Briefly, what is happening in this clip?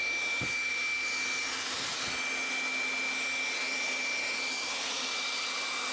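Bosch GBL 620 electric air blower running at full speed, blowing dust off a circuit board: loud rushing air under a steady high motor whine.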